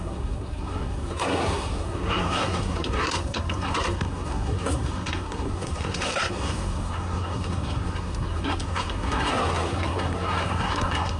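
Wire-mesh trap heaved over the side of an aluminium boat and into the water: a few knocks and clatters, the sharpest about six seconds in, and a splash as the trap goes in. Under it all is the steady low hum of the idling outboard motor.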